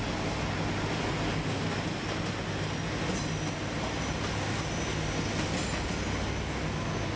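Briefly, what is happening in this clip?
KiHa 47 diesel railcars running, a steady low engine drone with several even tones under a broad rumble.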